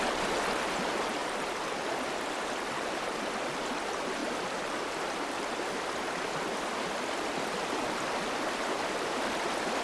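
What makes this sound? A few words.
river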